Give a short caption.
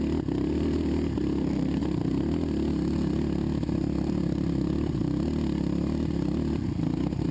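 Dirt bike engine running steadily under load as the bike is ridden along a rough enduro trail.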